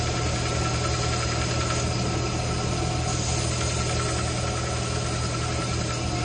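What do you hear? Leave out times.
Small bench belt sander running steadily, sanding the gouges out of a wooden tool handle held against the belt.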